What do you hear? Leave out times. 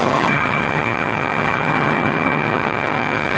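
Twin-engine jet airliners passing low overhead on final approach to land: steady jet engine noise with a high whine, and a whooshing sweep that slides down and back up as each one passes over. Two passes.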